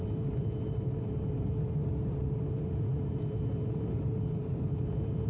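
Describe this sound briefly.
Steady cabin noise of an Embraer E175 climbing after takeoff: its General Electric CF34-8E turbofan engines and the rushing air make a loud, even low rumble, with one steady hum held above it.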